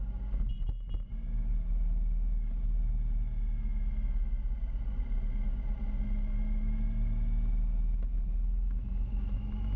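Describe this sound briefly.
Triumph Sprint ST 1050's three-cylinder engine running under way, with a heavy low rumble underneath. Its pitch rises and falls several times as the rider works the throttle through town.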